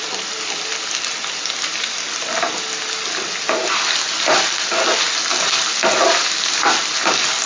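Chopped onions sizzling in hot oil in a nonstick frying pan, with a wooden spatula scraping and knocking against the pan as they are stirred; the spatula strokes come more often from about halfway.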